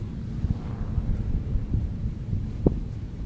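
A low, uneven rumble of wind on the microphone, with soft irregular thuds and one sharper thump about two and a half seconds in.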